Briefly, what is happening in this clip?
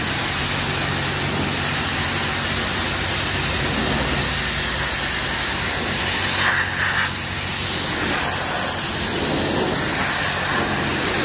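High-pressure car wash wand, rated at about 3,000 psi, spraying water into a car's engine compartment.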